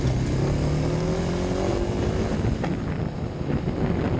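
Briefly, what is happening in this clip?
Kawasaki D-Tracker's single-cylinder four-stroke engine running on the move, its pitch climbing and falling several times as the throttle is opened and closed through the gears, with a few brief dips as the throttle is rolled off. Wind and road noise run underneath.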